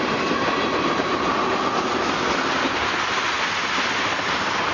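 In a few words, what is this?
freight train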